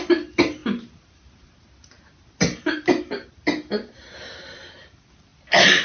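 A woman coughing in three bouts: a few short coughs at the start, a longer run of coughs about two and a half seconds in, and one loud single cough near the end. She is ill, with chest pains and a fever.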